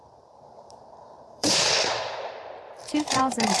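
A single shot from a bolt-action precision rifle about one and a half seconds in, its report ringing out and fading over about a second.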